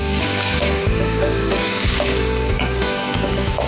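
Beef strips and sliced red onion sizzling in oil in a hot non-stick wok, being stirred with a wooden spoon as they brown, with a few light taps and scrapes of the spoon against the pan.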